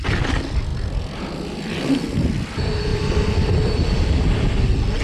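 Wind buffeting the microphone on a downhill run, mixed with mountain bike tyres rolling over pavement and gravel, as a rough low rumble. A faint steady hum comes in about two and a half seconds in and fades a couple of seconds later.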